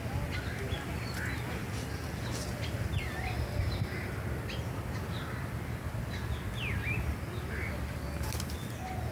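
Small birds calling on and off: short chirps and swooping whistled notes from several birds, over a low steady rumble. A sharp click near the end.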